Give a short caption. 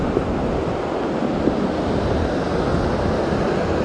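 Steady rushing of white-water rapids on the Kurobe River, with some wind on the microphone.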